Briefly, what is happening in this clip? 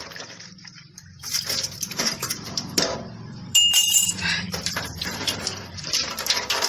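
Water running and splashing, in a few spells with short breaks between them.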